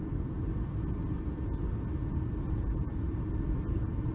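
Boeing 747-400 cabin noise on the landing approach: a steady low rumble of the four engines and the airflow over the wing, heard from a window seat inside the cabin.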